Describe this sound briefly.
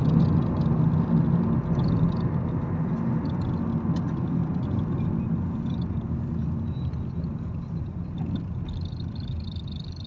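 Car driving on a road, heard from inside the cabin.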